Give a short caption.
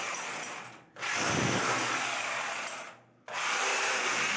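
Electric rotary hammer with a chisel bit cutting a groove into a brick wall. It runs in long bursts and stops briefly several times.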